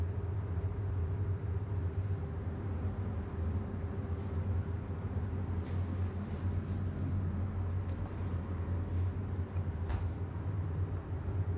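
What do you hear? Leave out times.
Steady low hum of kitchen equipment running.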